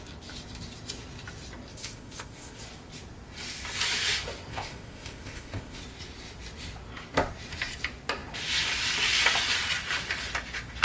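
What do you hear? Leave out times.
A sheet of Tant origami paper rustling and crinkling under the hands as a folded tessellation is worked and pressed flat, with rubbing and short crisp creasing crackles.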